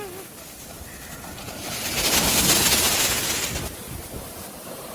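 Small sea waves breaking and washing up the sand at the shoreline, the wash swelling to a peak about halfway through and then fading. Wind rumbles on the microphone throughout.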